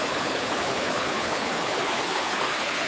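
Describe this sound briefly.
The Lütschine, a mountain river swollen in flood, rushing loudly and steadily over its rapids.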